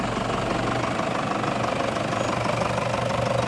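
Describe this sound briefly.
Toyota Hilux pickup's engine running at steady low revs as it crawls up a sandy, rocky 4x4 track.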